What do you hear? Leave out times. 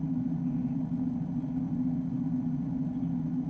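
Steady cabin drone inside an Airbus A330-200 in flight, engine and airflow noise heavy in the low end and unchanging throughout.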